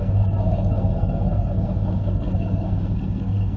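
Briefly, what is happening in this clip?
Chevrolet Monte Carlo SS's V8 idling, a steady low rumble.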